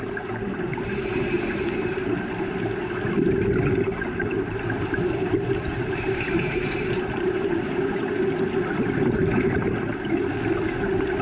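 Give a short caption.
Underwater sound through a GoPro housing: a steady low rush of water in the current.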